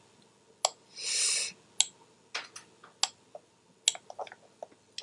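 Scattered computer mouse and keyboard clicks, coming more often near the end, with a short breathy hiss about a second in.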